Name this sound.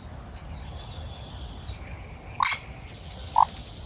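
pheasant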